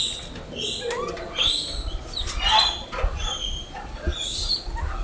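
A string of about a dozen short, high-pitched animal chirps in quick succession, each sliding up or down in pitch, over a low rumble.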